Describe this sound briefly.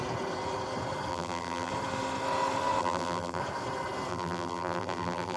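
Sur-Ron X electric dirt bike's motor and drivetrain whining while riding, the pitch sliding up and down with speed over tyre and wind noise.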